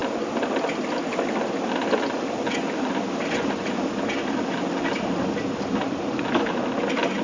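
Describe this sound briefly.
Summer toboggan sled running fast down a stainless-steel trough track, a steady rattling run noise with a few small clicks.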